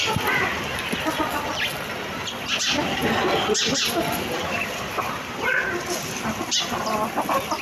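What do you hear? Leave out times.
Backyard hens clucking on and off while foraging, with a few short, sharp, high calls scattered through.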